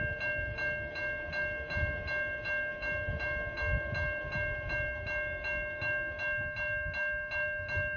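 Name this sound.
train horn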